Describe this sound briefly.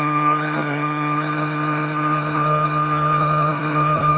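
Volvo EC15B mini excavator's diesel engine running steadily, with a steady high whine over the engine hum.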